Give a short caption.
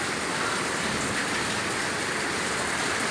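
Heavy rain falling steadily on paved ground and walls.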